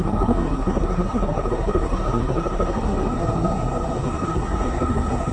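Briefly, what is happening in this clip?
Steady in-flight noise of a light aircraft heard from inside the cockpit.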